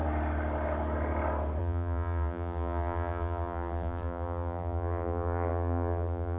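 A steady low mechanical drone at an unchanging pitch, like a machine or engine running at constant speed.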